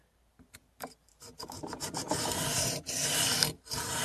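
Spyderco PM2 Tanto's M4 steel blade being stroked back and forth on a wet sharpening stone while grinding the edge bevel. A couple of light clicks come in the first second. After that there is a steady rasping scrape with brief pauses between strokes.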